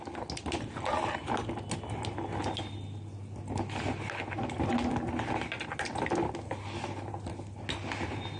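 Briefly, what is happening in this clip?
Tap water running while lemons are washed by hand in a sink.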